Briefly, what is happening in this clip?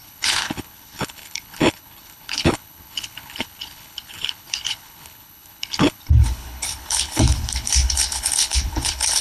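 Light clicks of small plastic kit parts being handled.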